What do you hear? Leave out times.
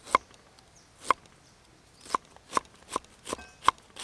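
Knife chopping peeled ginger on a thick wooden chopping board.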